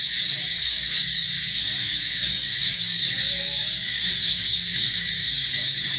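Steady, high-pitched insect chorus, like cicadas, running without a break, with a low hum beneath it.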